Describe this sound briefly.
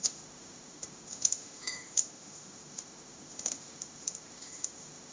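Pieces of leftover candle wax dropped into a small glass votive holder.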